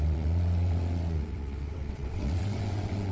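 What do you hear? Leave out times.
Engine of a modified off-road rig revving as it climbs over rocks.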